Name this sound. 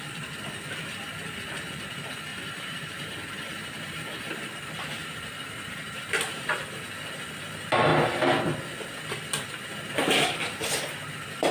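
kitchenware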